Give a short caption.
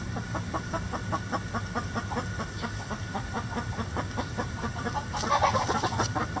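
A flock of backyard hens clucking.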